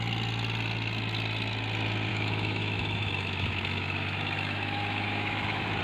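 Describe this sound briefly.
Farmtrac Champion tractor's diesel engine running steadily under load as it drags a rear implement through the soil.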